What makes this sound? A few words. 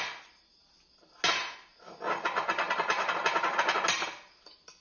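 spoon and bowl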